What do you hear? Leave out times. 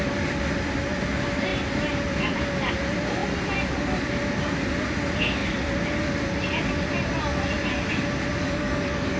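Electric train heard from inside the car.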